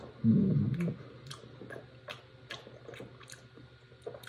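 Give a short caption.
A person biting and chewing a crisp-crusted air-fried mini pizza slice.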